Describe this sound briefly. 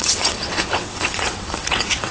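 A person chewing a mouthful of sushi roll: irregular wet clicks and soft crunches of the mouth.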